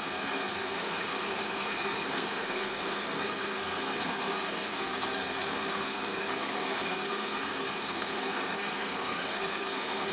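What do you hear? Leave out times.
Chinese mini lathe driven by a three-phase motor on a VFD, running steadily under load while its turning insert takes a 40 thou deep cut in hard steel, with a high steady whine over the machining noise. The cut is too deep for the insert without coolant: the chips are coming off blue-hot.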